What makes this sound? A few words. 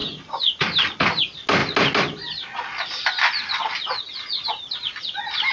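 chicken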